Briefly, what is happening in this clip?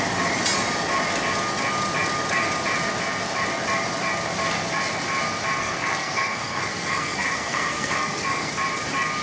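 Alco RSD-39 diesel locomotive and two coaches passing slowly at close range.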